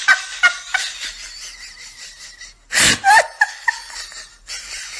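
A person laughing: a few short chuckles in the first second, then a louder burst of laughter about three seconds in.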